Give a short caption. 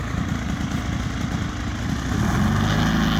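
A 120-inch Bushmaster radio-control model plane's engine idling with an uneven chug.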